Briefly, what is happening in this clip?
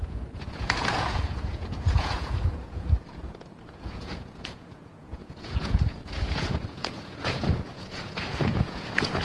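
Dead branches being broken loose by hand and dragged through brush and snow: scattered bouts of cracking and rustling with low thumps and steps in snow, faint and at some distance.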